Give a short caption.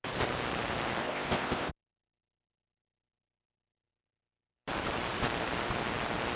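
Loud bursts of hissing static from unrecorded or damaged videotape playback, each switching on and off abruptly with dead silence between.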